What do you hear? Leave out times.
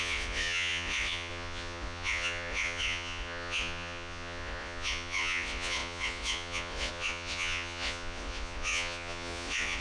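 Crows cawing again and again, with many short sharp clicks and crunches scattered among the calls.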